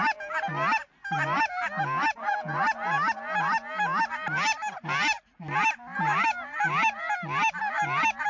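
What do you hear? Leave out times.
A large flock of snow geese calling: a dense, unbroken chorus of overlapping high honks.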